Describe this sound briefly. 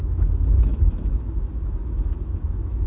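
A car being driven, heard from inside the cabin: a steady low rumble of road and engine noise that swells and eases with the road.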